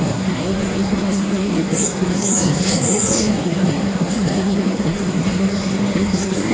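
Nestling birds giving thin, very high cheeps, a few a second, with a busier flurry of calls around the middle, over a steady low hum.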